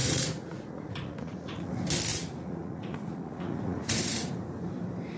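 Gas burners of an Atlas Agile Up Glass stove lit one after another: three short bursts about two seconds apart as the spark igniter fires and the gas catches at each burner, over a low steady hiss from the burners already burning.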